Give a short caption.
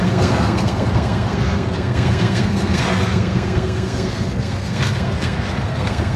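Freight train of loaded flatcars rolling past close by: a steady rumble of steel wheels on rail, with repeated clacks and knocks as the wheels cross rail joints.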